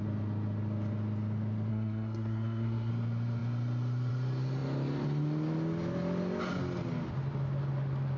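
Car engine heard from inside the cabin while accelerating up a freeway on-ramp: a steady drone whose pitch climbs, drops suddenly about six and a half seconds in as the gearbox shifts up, then holds steady.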